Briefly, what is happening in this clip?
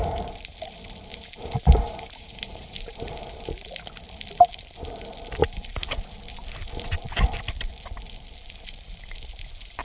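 Underwater water noise picked up by a diver's camera: irregular gurgles and swishes of moving water, broken by dull thumps.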